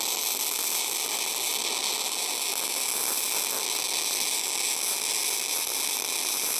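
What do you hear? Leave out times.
Self-shielded flux-cored arc welding: the wire arc gives a steady crackling hiss.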